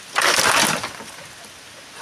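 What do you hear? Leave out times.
Footsteps crunching through dry bamboo leaves and twigs, with rustling and a few sharp snaps, coming in irregular bursts separated by short pauses.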